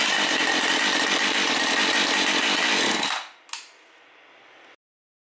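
Husqvarna 550XP two-stroke chainsaw engine running loud for about four seconds, then cutting off abruptly, followed by a single click.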